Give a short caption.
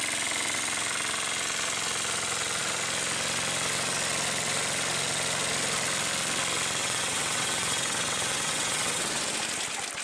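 A small gas engine runs steadily, driving a Homart 1½-inch water pump, with water gushing from the outlet pipe into the tub.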